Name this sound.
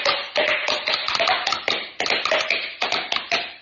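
cheek slapping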